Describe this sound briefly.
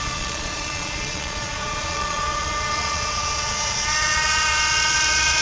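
Whine of a homemade RC boat's small electric motor spinning an airplane propeller, its pitch following the throttle.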